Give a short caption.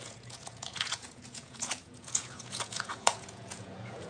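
Hands working small parts into a plywood box: intermittent rustling, scraping and clicking in short bursts.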